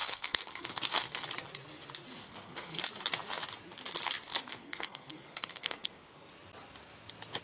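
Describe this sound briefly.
Plastic biscuit wrappers crinkling and rustling in irregular bursts as the packs are handled and one is torn open.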